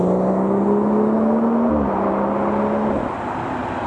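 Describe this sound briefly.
Colas Rail Freight Class 70 diesel locomotive running light engine.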